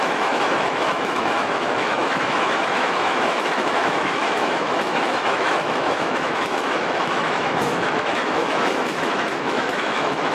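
Dense, unbroken crackle and popping of countless firecrackers and fireworks going off all over a city at once, merging into a steady din.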